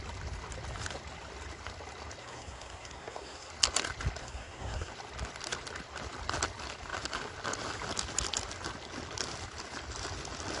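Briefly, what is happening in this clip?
A stream running steadily.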